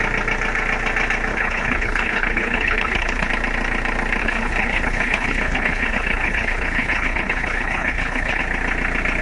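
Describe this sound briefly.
Kubota GT5 tractor's small diesel engine cold-starting at −5 °C after glow-plug preheat.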